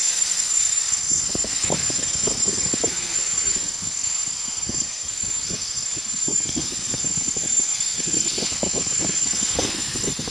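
Quadcopter's electric motors and propellers whining high in pitch, with gusts of wind buffeting the microphone.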